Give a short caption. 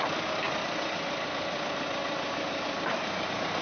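Volvo BL61 backhoe loader's diesel engine running steadily, its low hum stepping up and down in pitch a few times.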